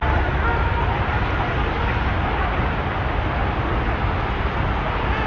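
Ruddy shelducks calling faintly over a steady low outdoor rumble.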